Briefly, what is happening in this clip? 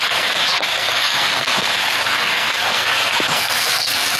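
Garden pond fountain jet and small rock waterfall splashing and trickling steadily, with many small droplet plinks.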